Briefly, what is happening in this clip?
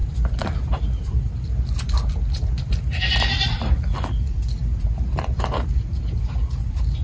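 A skunk scratching and shuffling in sand as it paws and noses an egg, with scattered small clicks and scrapes.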